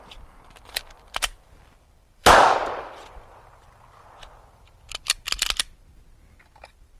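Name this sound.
pistol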